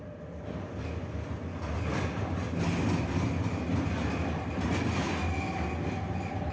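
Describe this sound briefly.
Düwag GT6 tram's running noise heard from inside the passenger saloon: an electric traction-motor whine rises in pitch as the tram gathers speed.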